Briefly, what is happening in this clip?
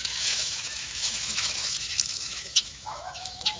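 Rustling of bean plant leaves and stems as a hand pushes through them to pick yellow wax beans.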